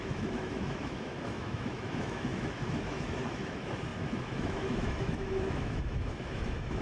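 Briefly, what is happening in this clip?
DB class 601 TEE diesel-hydraulic multiple unit passing close by, its wheels running over the rails and its engines droning.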